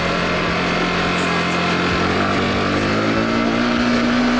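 Yamaha R15 M motorcycle's single-cylinder engine running steadily, then revving up a little past halfway through and holding the higher pitch.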